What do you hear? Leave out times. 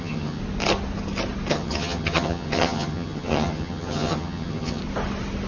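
A knife spreading butter on crisp toast: a run of short, crunchy scraping strokes.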